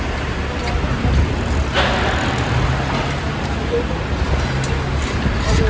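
Busy city street traffic: a steady low rumble of idling and passing vehicles, with a sharp knock about one and a half seconds in.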